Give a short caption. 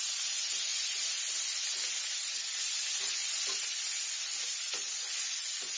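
Bitter gourd and potatoes sizzling in an aluminium kadai while a spatula stirs them, with irregular short scrapes against the pan.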